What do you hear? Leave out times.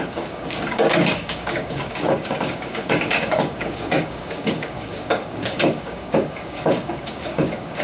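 Irregular light clicks, taps and small metal knocks from a hand tool and copier parts as the quarter-inch bolts holding a thermal copier's bulb assembly are unscrewed.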